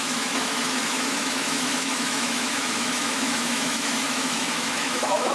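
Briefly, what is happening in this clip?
Stir-frying in an iron wok: oil sizzling as a metal ladle scrapes and tosses chopped green and dried red chilies.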